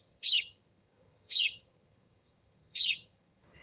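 A small bird chirping: four short, high chirps spaced unevenly over a few seconds.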